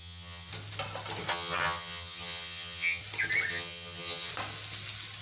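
Onions and spices sizzling in oil in a kadhai while a spatula stirs and scrapes against the pan, the sharpest scrape about one and a half seconds in.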